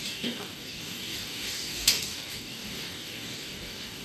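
Clothes and a hanger being handled: faint rustling, with a few small clicks and one sharp click about halfway through.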